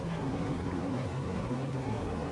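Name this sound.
light aircraft engine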